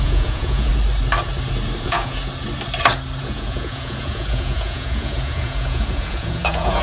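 Chopped onions and garlic frying in oil in an aluminium pot, stirred with a metal spoon that scrapes and knocks against the pot several times, over a steady low hum.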